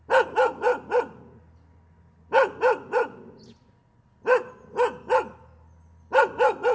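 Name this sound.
dog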